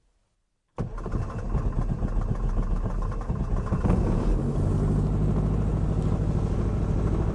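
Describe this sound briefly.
Grob 109A motor glider's four-cylinder Limbach engine being started: a couple of clicks.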